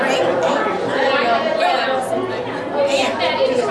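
Indistinct speech and the chatter of several voices in a large room.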